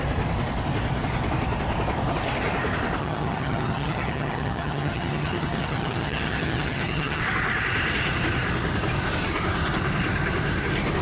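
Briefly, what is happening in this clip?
Steam locomotive working hard with a train of coaches, its exhaust growing louder as it approaches.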